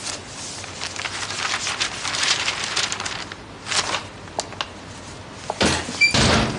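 Books and papers handled and shuffled on a wooden desk, with scattered light knocks, and a louder wooden thump and slide about five and a half seconds in.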